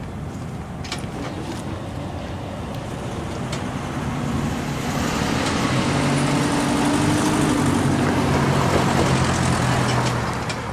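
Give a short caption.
Road traffic at a street crossing.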